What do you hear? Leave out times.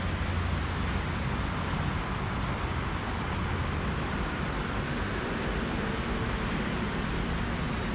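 Urban road traffic: a steady low rumble of motor vehicles.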